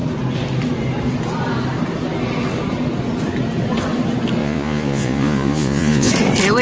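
Steady low electrical hum of a supermarket's open refrigerated display cases, with faint background store noise. A voice comes in about a second before the end.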